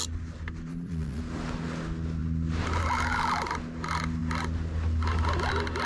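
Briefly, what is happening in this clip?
Spinning reel being cranked to retrieve line, its gears giving a steady low whirring hum.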